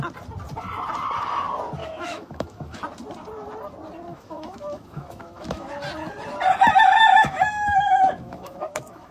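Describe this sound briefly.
Chickens clucking and calling while they feed.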